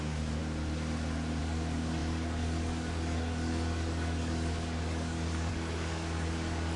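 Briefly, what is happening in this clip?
New 20 hp four-stroke Mercury outboard motor running at high throttle, between about 4,000 and 5,000 rpm.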